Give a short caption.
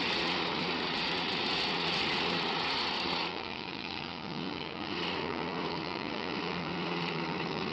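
Several demolition derby cars' engines running together, revving up and down as the cars drive and push at each other on a dirt track.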